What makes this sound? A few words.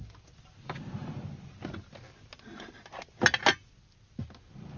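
rain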